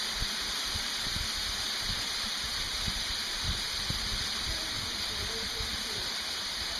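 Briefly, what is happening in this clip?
Steady rush of a waterfall pouring down a narrow rock gorge, with spray falling close by. Scattered dull low knocks run through it.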